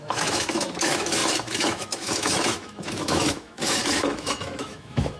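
Metal kitchen utensils clattering and clinking against each other and hard surfaces: a quick, uneven run of sharp clicks and rattles.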